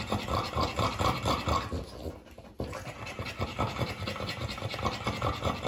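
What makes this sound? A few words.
dog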